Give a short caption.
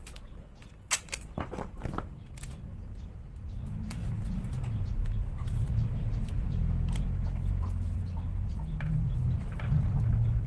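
Masking tape pulled off the roll and torn in a few short rips.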